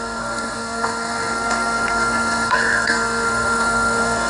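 A plastic spoon scooping tofu in a ceramic bowl, with two light clicks against the bowl a little past halfway, over a steady hum.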